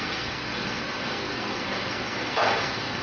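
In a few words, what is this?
timer bell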